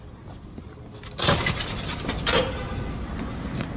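Two loud, short bursts of noise on a handheld phone's microphone, about a second apart, as it is carried out of a building. A low rumble of outdoor traffic comes up with the first burst and keeps on under the second.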